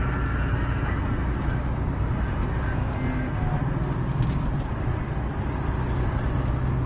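A car driving at a steady speed on a paved road: a continuous low drone of engine and tyre noise.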